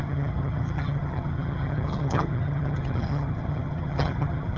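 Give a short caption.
Wind buffeting the microphone over a steady low rumble outdoors, with scattered knocks and scuffs of sneakers being handled and set down on wet paving stones.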